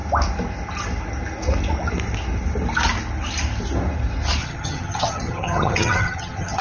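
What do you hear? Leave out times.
Otter swimming and diving in a tub of water, splashing and sloshing it with irregular splashes.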